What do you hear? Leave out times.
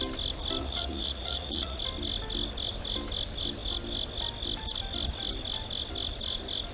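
Night chorus of crickets and other insects: a rapid, steady pulsing trill with a continuous higher tone above it, over a low hum.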